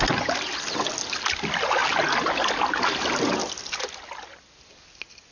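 Rustling and light knocks of handling noise, with a sharp knock shortly after the start, dying away about four seconds in.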